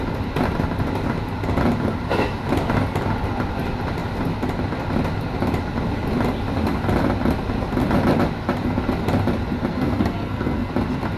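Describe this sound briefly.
Passenger train running along the line, heard from inside the front car: a steady rumble of wheels on rail, with scattered clicks from the track.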